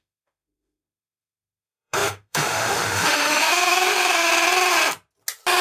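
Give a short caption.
Cordless drill boring through a plastic alarm panel back plate into the wall.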